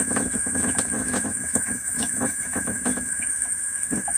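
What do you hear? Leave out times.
Thin stream of water running steadily from a sink faucet, falling onto a cat's wet fur and into a utility sink, with scattered drips and splashes ticking throughout.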